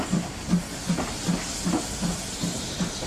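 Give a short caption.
GWR steam locomotive working away.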